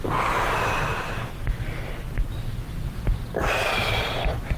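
A person breathing hard while straining against resistance during a shoulder stretch: two long, noisy breaths about a second each, with a few small clicks between them.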